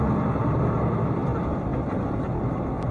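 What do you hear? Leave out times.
Steady low rumble of a car driving along a road: engine and tyre noise.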